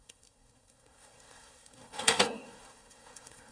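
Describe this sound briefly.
Objects being handled: a near-quiet stretch.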